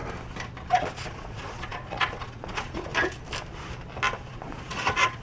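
Boots knocking on the rungs of an aluminium extension ladder as someone climbs it, a series of irregular short knocks with clothing rustle in between.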